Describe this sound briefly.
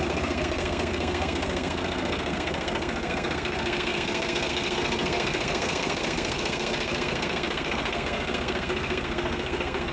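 Swaraj 744 FE tractor's three-cylinder diesel engine idling steadily.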